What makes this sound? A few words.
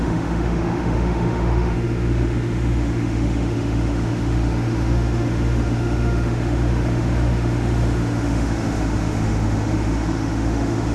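tractor thresher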